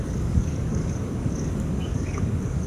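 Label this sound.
insect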